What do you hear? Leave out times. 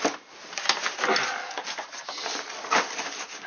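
Fabric of a 5.11 Rush 72 backpack rustling and scuffing as gear is pushed down into its main compartment, in a run of short crinkling scrapes with a few sharp clicks of hard items knocking together.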